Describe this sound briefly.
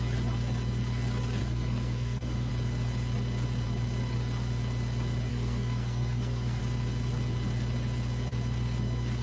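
Steady electrical hum with faint hiss, the room tone of the recording setup.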